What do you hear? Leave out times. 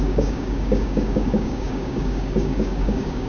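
Dry-erase marker writing on a whiteboard: a quick, irregular run of short strokes and taps as the symbols are drawn.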